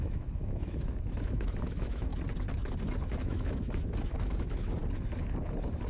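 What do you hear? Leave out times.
Wind buffeting a helmet- or bike-mounted camera microphone during a fast mountain bike descent on a dirt trail, with tyre noise and frequent small knocks and rattles from the bike over the ground.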